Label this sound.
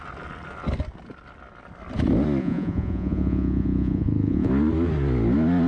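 motorcycle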